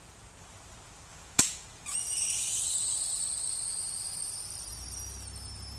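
Dry ice bottle bomb: a sharp pop, then pressurised gas escaping from the plastic bottle in a high whistling hiss that slowly sinks in pitch and fades over about four seconds.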